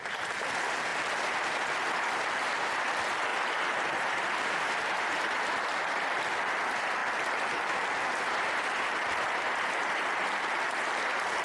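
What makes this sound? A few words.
applause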